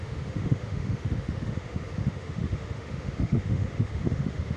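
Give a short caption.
An electric fan running steadily, a whirring noise with a constant hum, with irregular low rumbling buffets underneath.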